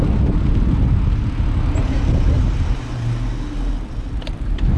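Wind buffeting the microphone of a camera riding on a moving bicycle, giving an uneven low rumble, with two short clicks near the end.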